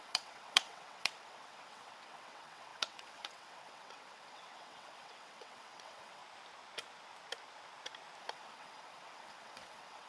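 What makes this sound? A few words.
rain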